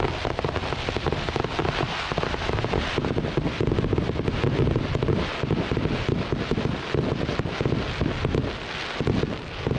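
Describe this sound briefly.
Fireworks display: a dense, unbroken stream of rapid crackling and popping bursts.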